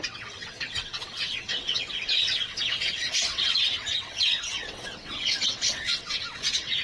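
A flock of pet budgerigars chattering, with many short chirps and squawks overlapping continuously and louder flurries every second or so.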